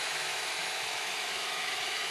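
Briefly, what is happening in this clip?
Tomix FB314 benchtop drill press with a 250 W motor driving a hole saw of about 50 mm through a pine board, a steady rasping cut over the motor hum.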